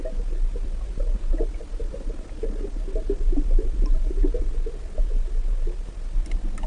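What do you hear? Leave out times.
Muffled underwater sound heard through a submerged camera: a steady low rumble of moving water, broken by several sharp knocks.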